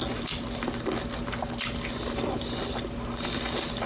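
Bites into fresh sweet corn on the cob, close to the microphone: several sharp, crisp crunches as the kernels are torn off, with chewing in between.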